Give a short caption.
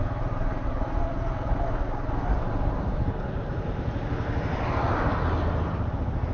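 Royal Enfield Himalayan 411's single-cylinder engine running steadily while the motorcycle is ridden on the road.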